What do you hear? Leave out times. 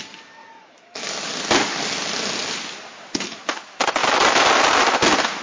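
Fireworks display.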